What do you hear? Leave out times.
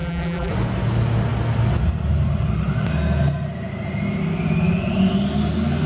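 Mercedes G63 AMG twin-turbo V8 with a decatted Akrapovic straight-pipe exhaust, running on a rolling-road dyno.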